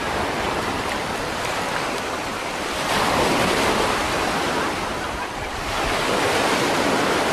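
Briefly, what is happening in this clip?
Small surf breaking and washing up on a sandy beach, swelling louder with each wave several times. Wind rumbles on the microphone.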